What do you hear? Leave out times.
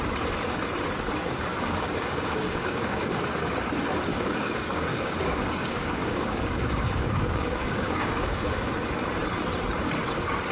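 Steady rushing background noise with a few faint, scattered ticks.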